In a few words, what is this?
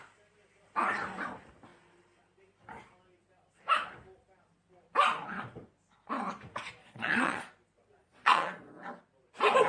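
dog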